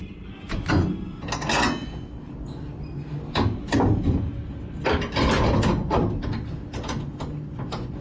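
Metal clanks and knocks as a tack-welded metal roof jig is positioned and bolted onto a car's body, with a few single sharp knocks and a busier stretch of rattling about five seconds in.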